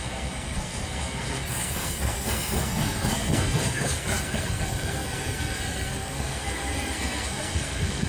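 Empty container flat wagons of a freight train rolling past on the rails, a steady rumble with wheels clacking over the rail joints. A burst of high hiss and rattle rises between about one and four seconds in.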